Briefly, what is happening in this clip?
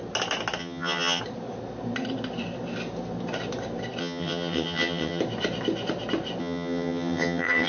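Stainless-steel espresso filter cup and coffee scoop clinking and tapping against a ceramic saucer while ground coffee is spooned in, in many scattered knocks, with a few longer bursts of rustling from the coffee bag.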